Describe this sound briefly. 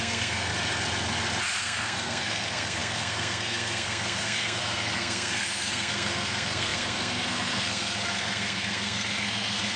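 Freight train with diesel locomotives running close by: a steady engine drone under a wide, even rolling noise.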